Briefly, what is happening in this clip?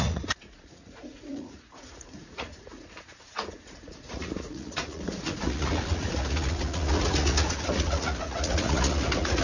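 Domestic pigeons cooing.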